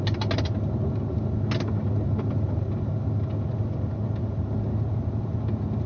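Corvette driving on a gravel road: a steady low drone of engine and tyres, with scattered sharp clicks from stones under the tyres.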